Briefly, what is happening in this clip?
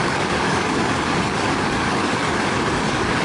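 Swollen mountain river rushing steadily, running high with rainwater.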